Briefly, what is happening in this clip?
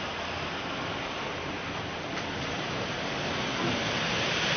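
Fleischmann H0 model trains running on the layout.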